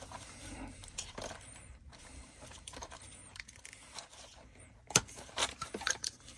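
Scattered light clicks and rattles of small plastic-and-metal 12-volt cigarette-lighter sockets being handled among loose parts in a plastic organiser compartment, with a sharper click about four and a half seconds in and a few more just after.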